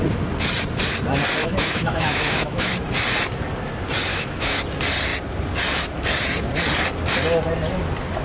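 Aerosol spray can of Samurai metallic black paint hissing in about a dozen short bursts of a fraction of a second each, with brief gaps between them, as a coat is laid onto a plastic scooter fairing.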